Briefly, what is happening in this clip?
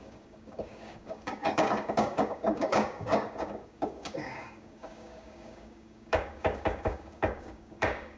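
Sink drain wrench knocking and scraping against the basket strainer's locknut as it is tightened from below, in several bursts of quick, sharp knocks.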